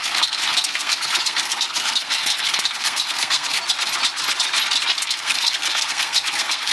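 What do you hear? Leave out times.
Antique stationary hit-and-miss engines running, a steady rapid clatter of firing and valve gear.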